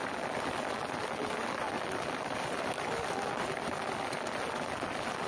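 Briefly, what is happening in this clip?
Steady rain falling: an even hiss of many drops with scattered small ticks.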